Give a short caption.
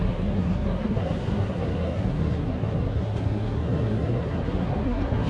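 Diesel engine of a Thaco Foland FC950 4WD truck laden with acacia logs, running under load as it works slowly down a steep rocky track.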